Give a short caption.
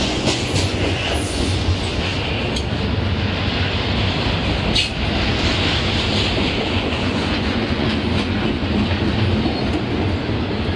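Double-stack container cars of a Canadian Pacific intermodal freight train rolling past close by: a steady rumble and clatter of steel wheels on rail that does not let up.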